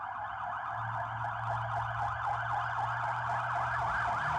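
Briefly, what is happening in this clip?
Fire apparatus siren responding to a call, growing steadily louder, switching to a fast warble.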